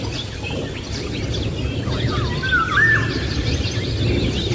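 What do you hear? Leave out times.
Several birds calling and chirping together.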